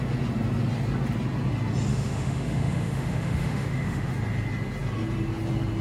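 Steady low hum of the shop's refrigerated display cases running.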